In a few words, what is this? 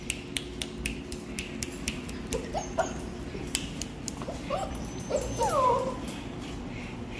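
puppy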